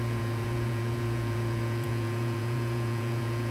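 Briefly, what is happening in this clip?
Steady electrical mains hum with hiss: several low tones held at one level, with no change.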